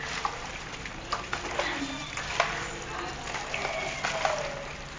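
Food sizzling and crackling on a barbecue grill, with scattered sharp pops over a steady hiss and faint voices in the background.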